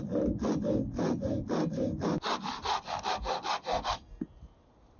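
A handsaw cutting through a wooden batten by hand: quick, even rasping strokes, about four a second, that stop about four seconds in as the cut finishes.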